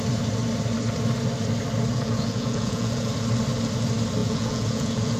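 A small motor humming steadily and low, without a break.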